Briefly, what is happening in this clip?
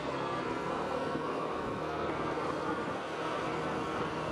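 Yamaha NMAX scooter running along a village road, heard from on board, with engine and road noise. The engine note changes with speed.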